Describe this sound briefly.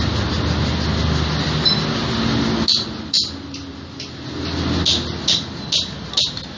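Light metallic clicks and clinks in clusters as clutch plates are handled and slid into the clutch basket of a Yamaha Gladiator motorcycle engine, over a steady low background rumble.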